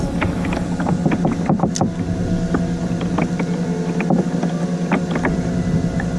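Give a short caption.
Irregular knocks, clicks and water sounds on a plastic fishing kayak, over a steady low hum.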